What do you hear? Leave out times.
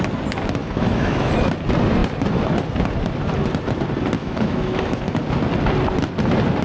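Aerial firework shells bursting in quick succession: a continuous barrage of overlapping bangs and sharp cracks over a steady low rumble.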